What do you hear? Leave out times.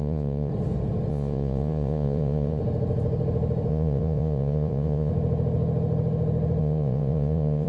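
Diesel railcar engine of a JR Hokkaido limited express, heard from inside the passenger car, running hard under power as the train gets under way.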